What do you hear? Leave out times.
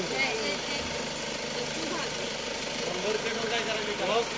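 A Mahindra SUV's engine idling steadily with the bonnet open, under the murmur of people talking close by.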